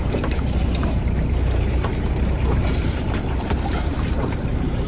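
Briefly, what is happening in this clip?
Fishing boat running slowly under its outboard motor: a steady low rumble of motor and water, with a few faint scattered clicks.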